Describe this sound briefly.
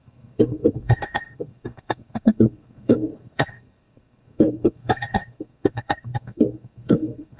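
Recorded hand drums playing the chiftetelli rhythm.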